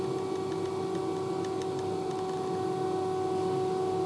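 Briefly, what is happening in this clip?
A steady mechanical hum over a faint hiss, holding one constant pitch throughout, in a small tiled room.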